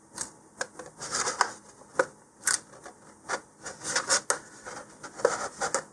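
Masking tape being pulled, pressed down and rubbed along a cardstock collar: a run of short, irregular rasps and crinkles of tape and card under the fingers.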